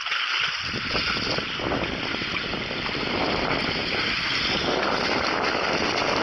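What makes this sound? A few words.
water splashing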